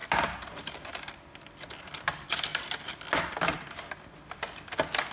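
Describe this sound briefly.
Clear plastic figure packaging being handled and cut open: scattered crinkles and sharp clicks.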